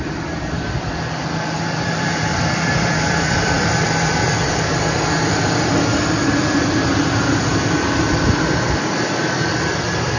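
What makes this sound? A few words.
pickup truck engine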